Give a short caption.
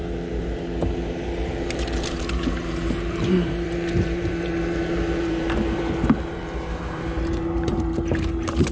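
Small Tohatsu outboard motor running steadily at low throttle.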